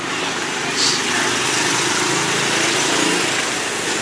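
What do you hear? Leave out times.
Street traffic noise.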